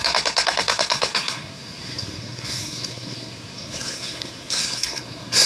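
Black-necked stork clattering its bill: a rapid, even rattle of about a dozen strokes a second that stops about a second in. A single sharp knock sounds near the end.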